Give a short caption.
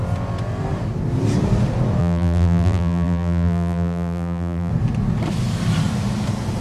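Porsche Panamera S's 4.8-litre V8 accelerating, heard from inside the cabin.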